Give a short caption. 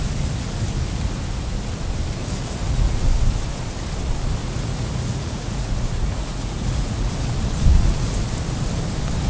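Outdoor garden ambience: a steady high hiss, with low rumbles that come and go.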